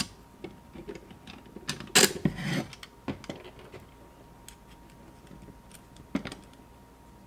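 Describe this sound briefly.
Light clicks and knocks of 3D-printed PLA plastic scissor arms being handled and fitted together on a tabletop.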